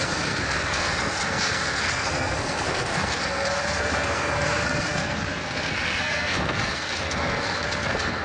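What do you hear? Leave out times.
Ski-Doo snowmobile engine running steadily as it travels over snow, mixed with wind rushing over the microphone.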